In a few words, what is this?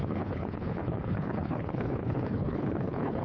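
wind noise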